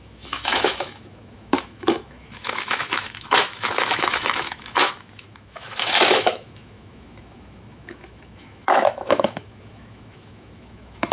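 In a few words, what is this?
candy wrappers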